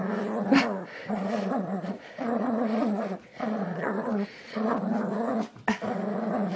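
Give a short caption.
Chug (chihuahua-pug mix) puppy growling in play while tugging on a sock.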